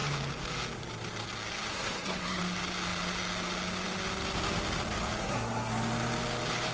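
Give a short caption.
VW Corrado's 1.8-litre turbocharged four-cylinder engine heard from inside the cabin at racing pace, its pitch climbing through the revs and dropping back at each gear change.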